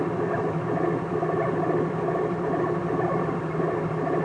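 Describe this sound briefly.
3D printer running a print, its motors whirring steadily with several held tones over a noisy hiss.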